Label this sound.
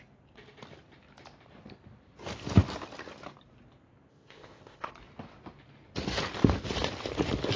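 packing peanuts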